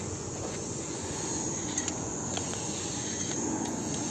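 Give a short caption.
Insects chirring steadily at a high pitch.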